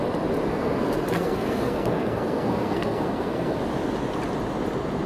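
Steady rush of a fast-flowing river, its current running over rocks and rapids, with a couple of faint ticks.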